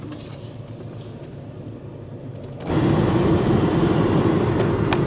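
Car cabin noise while driving: a steady low rumble of engine and road, which gets much louder, with a steady hum, about three seconds in.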